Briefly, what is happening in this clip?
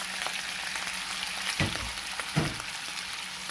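Sliced Hungarian sausages dropping into hot oil in a frying pan and sizzling loudly.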